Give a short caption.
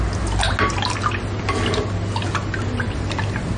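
A spoon stirring thin cucumber juice in a glass bowl: soft swishing and dripping of the liquid, with scattered small clicks and bubbly blips.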